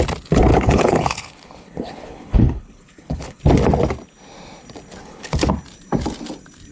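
Irregular knocks, thuds and rattles against a plastic kayak's deck, several in a row with gaps between, as a freshly landed fish and fishing tackle are handled on board.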